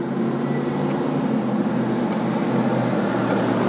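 A motor vehicle driving past on the street: a steady engine and road noise that holds at about the level of the speech around it.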